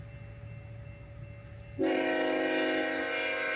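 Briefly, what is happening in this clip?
A Nathan K5HL five-chime air horn on a BNSF Tier 4 freight locomotive sounding a long, loud chord.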